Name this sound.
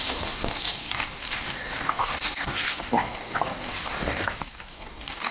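hand saw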